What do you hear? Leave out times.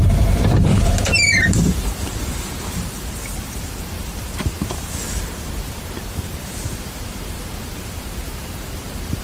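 Tree branches snapping and breaking under wind and snow load, heard faintly as a few scattered sharp cracks.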